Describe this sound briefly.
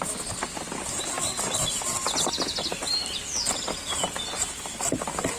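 A large knife slicing the rind off a fresh pineapple on a wooden chopping board: irregular crunchy cuts and sharp knocks of the blade against the board, over a steady high hiss.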